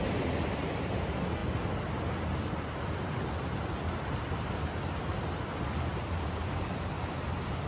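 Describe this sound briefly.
Shallow stream rushing over rocks.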